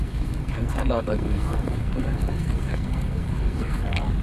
Sitting on the roadside, Running and walking people, Tourist, Birdsong, Bicycle Sound
Sony PCM D50+ Soundman OKM II